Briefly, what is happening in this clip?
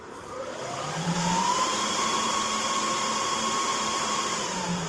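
Dell PowerEdge 2950 server's cooling fans spinning up at power-on.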